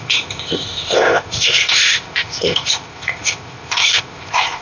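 Stiff game cards being handled and shuffled by hand, with a clear plastic card bag crinkling. The sound is a string of short rustles and light clicks, with a longer rustle about one and a half seconds in.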